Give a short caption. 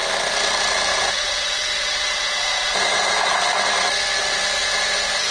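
Small metal lathe machining a copper billet: the motor hums steadily under the scrape and hiss of the tool cutting and drilling. The sound changes abruptly at several cuts.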